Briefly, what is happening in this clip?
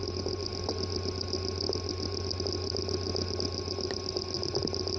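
Hard disk drive with a physically damaged disk assembly, powered up.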